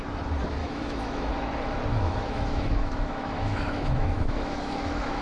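Steady engine drone with a constant whine, over an irregular low rumble.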